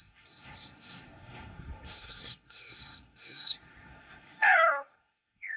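Birds calling with short, high-pitched falling notes. The loudest three come about two seconds in, and a quick run of several falling calls follows near the end.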